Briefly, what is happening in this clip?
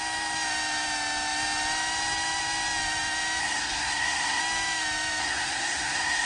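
FPV quadcopter's electric motors and propellers whining steadily, the pitch wavering slightly up and down as the throttle changes.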